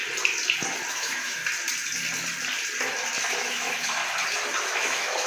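Water rushing steadily into a toilet cistern through its float-ball fill valve after the angle stop valve is opened: the tank refilling after its siphon washer was replaced. A couple of light knocks in the first second.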